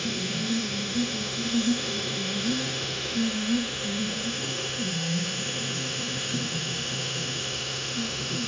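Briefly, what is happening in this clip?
Oral-B Vitality oscillating-rotating electric toothbrush running continuously, a steady buzzing hum held close by.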